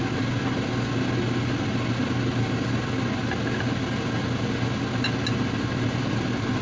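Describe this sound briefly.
A steady low mechanical hum that does not change, with a few faint clicks.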